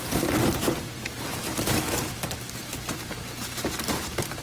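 Paper towel crinkling and rustling as freshly fried crinkle fries are tipped onto it from a wire fryer basket, with a scatter of small crackles. The loudest burst comes about half a second in.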